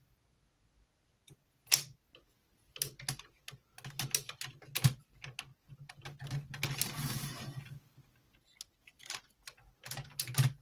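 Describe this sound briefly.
Hard plastic parts of a Zoids Iron Kong model clicking and rattling as its limbs and weapon pods are moved by hand.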